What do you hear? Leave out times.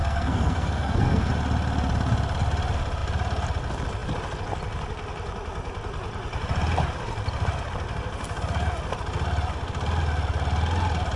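The single-cylinder engine of a Hero Xpulse 200 Rally motorcycle running at low revs, its deep note rising and falling a little.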